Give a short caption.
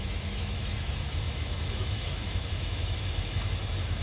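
Norfolk Southern diesel locomotive approaching with its engine rumbling, growing slowly louder.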